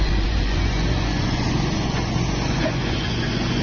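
Heavy diesel truck engine running steadily under load as a lowboy truck hauling an excavator pulls up a hill grade.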